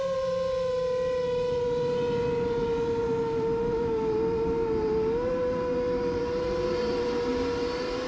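A 7-inch long-range FPV quadcopter's motors and propellers whining at a steady pitch just after takeoff. The pitch dips slightly about three and a half to four and a half seconds in and steps back up, and the whine grows a little fainter near the end.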